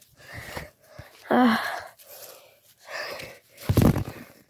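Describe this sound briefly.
A person breathing hard close to the microphone, in short repeated breaths.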